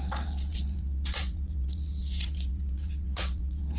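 Tarot cards being laid down on a table: a few light taps as the cards are set down, over a steady low hum.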